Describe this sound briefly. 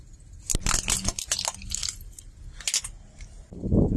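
Small plastic toys cracking and crunching under a car tyre: a series of sharp snaps and crackles spread through.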